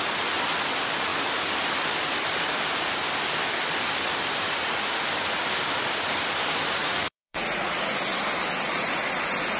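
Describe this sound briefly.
Heavy rain pouring and floodwater rushing, a loud steady hiss.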